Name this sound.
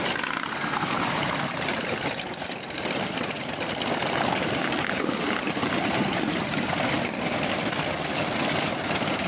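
motorcycle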